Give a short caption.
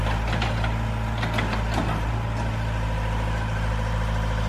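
Doosan DH60-7 mini excavator's diesel engine running steadily while the hydraulics work the boom.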